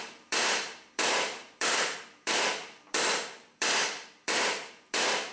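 Hammer tapping on a bolt threaded onto a seized Craftsman 42-inch mower deck spindle shaft: a steady series of sharp metal strikes, about one and a half a second, each ringing briefly. The shaft is being tapped down to drive it loose from its housing.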